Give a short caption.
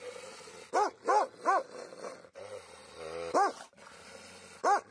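Tibetan Mastiff barking aggressively in rapid volleys of three to five deep barks, with longer snarling growls in between. This is a guard dog's threat display at a fence.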